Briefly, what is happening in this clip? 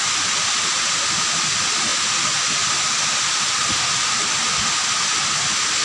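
Steady rush of the waterfall, an even hiss-like roar that never changes.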